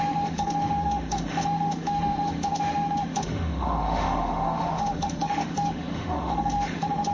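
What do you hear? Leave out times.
Morse code sidetone from an Icom IC-7610 transceiver sending CW: a steady beep of about 800 Hz keyed on and off in dots and dashes, marking the rig transmitting into the watt meter.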